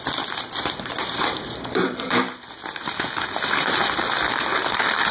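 Crinkling and rustling of a flat shipping mailer as it is handled and opened, with a couple of sharper crackles about two seconds in.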